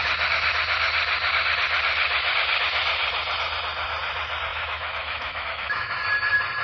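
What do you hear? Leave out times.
Onboard sound system of an N-scale USRA Pacific steam locomotive model, playing steam locomotive sounds through its small speaker as it runs: mostly a steady hiss.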